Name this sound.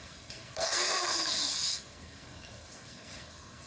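power drill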